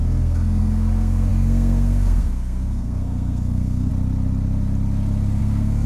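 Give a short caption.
BMW R1250 GS boxer twin engine running under way. Its note rises and falls with the throttle.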